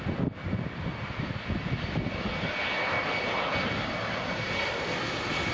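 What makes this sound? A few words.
airplane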